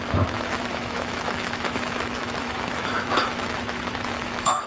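Steady hiss of rain, with a few light metal clinks as a snowplow foot's pin and spring are fitted onto a Boss HTX V-plow blade, and one sharp click near the end.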